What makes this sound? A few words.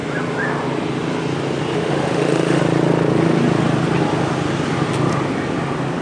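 traffic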